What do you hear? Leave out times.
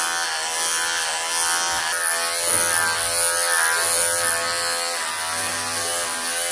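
Wahl electric pet clippers running with a steady buzzing hum as they cut through a long-haired cat's pelted, matted coat. The pitch dips slightly now and then as the blade works through the fur.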